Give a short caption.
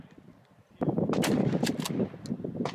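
Repeated gunshots at a shooting range: a 20-gauge pump-action shotgun firing buckshot, amid many other guns firing irregularly along the firing line.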